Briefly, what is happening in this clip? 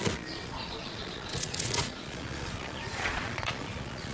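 Cleaver chopping on a thick round wooden chopping block as chilies and garlic are cut: about eight sharp knocks, spaced irregularly.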